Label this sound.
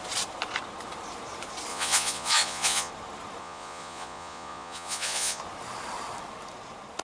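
polystyrene foam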